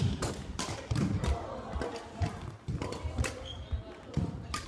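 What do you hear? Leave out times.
Badminton rally: sharp strikes of rackets on the shuttlecock and footfalls on the wooden gym floor, coming irregularly.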